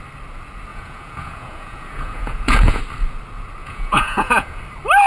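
A rubber dodgeball hits once with a loud thump about halfway through, echoing in the gym. A few smaller knocks follow, and near the end there is a short shout that falls sharply in pitch.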